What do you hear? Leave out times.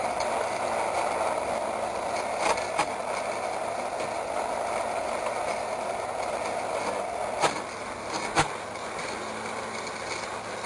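Petrol brush cutter's engine running hard as its blade cuts through weeds and grass, with a few sharp clicks scattered through.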